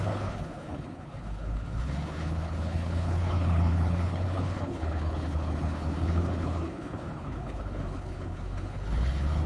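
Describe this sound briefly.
Komatsu D53P bulldozer's diesel engine working hard under load.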